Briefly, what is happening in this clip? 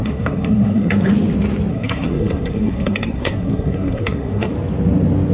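Cats eating dry kibble and pawing it out through the neck of a plastic water bottle: irregular crunches and clicks of pellets against plastic, over a low steady hum.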